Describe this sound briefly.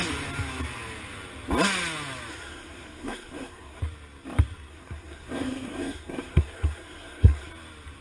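A KTM 85 SX two-stroke single-cylinder dirt bike engine with a big bore kit, ridden hard off-road. It revs up and down again and again, the pitch climbing through each gear and dropping off. Frequent sharp knocks and clatter come from the bike over the rough trail.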